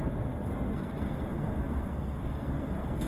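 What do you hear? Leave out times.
Distant jet airliner climbing out after takeoff: a steady low rumble.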